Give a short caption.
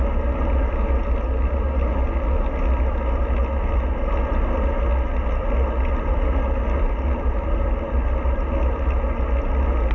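Steady vehicle travel noise: a heavy low rumble with a constant rushing haze over it, and a few faint clicks.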